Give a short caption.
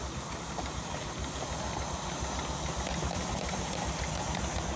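Ride-on miniature steam locomotive hauling a passenger train past, with steam hissing and a run of sharp clicks from the wheels crossing rail joints.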